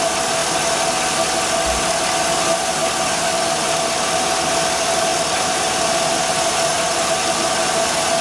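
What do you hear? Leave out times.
Pickup truck engine idling steadily under the open hood, warm and in park, with a steady high whine above the running noise.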